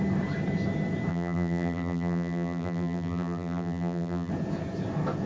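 Inside a Class 357 electric multiple unit moving slowly through a station: a steady rumble of wheels on track with a constant electric whine from the train's traction equipment.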